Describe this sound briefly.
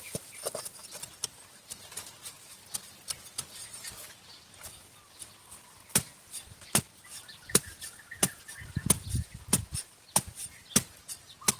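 Long metal digging bar with a scoop end being driven into dry, hard soil: a run of separate sharp strikes and scrapes as a hole is dug.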